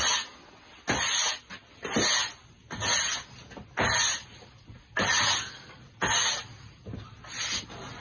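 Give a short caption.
Turned wooden spinning top spinning on the cardboard floor of a box.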